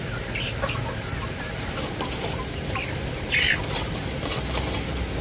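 A flock of young domestic chickens clucking and cheeping faintly, in short scattered calls, with one louder, sharp sound about three seconds in.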